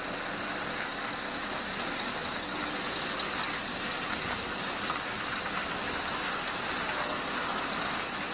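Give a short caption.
Heavy truck combination with refrigerated trailers rolling slowly at low engine speed, a steady hum with a thin high whine over the noise of the engine and tyres.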